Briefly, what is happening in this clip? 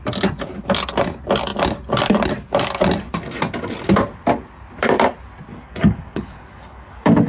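Hand socket ratchet clicking in quick short strokes as it undoes the 10 mm bolts holding a rear shock absorber's top mount to the car body.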